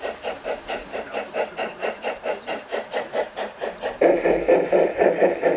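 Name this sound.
model train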